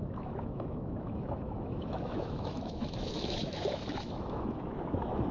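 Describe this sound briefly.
Sea water rushing and splashing around a surfboard, with wind buffeting the microphone.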